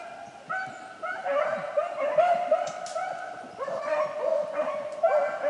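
A pack of rabbit hounds baying on the trail of a rabbit, several dogs giving short overlapping calls in a steady run.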